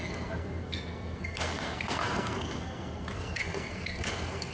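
Badminton rally: sharp racket strikes on the shuttlecock about a second apart, with short high shoe squeaks on the court between them, over a steady low hum.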